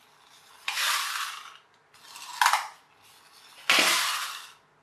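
Small plastic pullback toy boat's wind-up spring motor whirring as it runs across a table, in three rattly spurts of about a second each, each starting sharply and fading out.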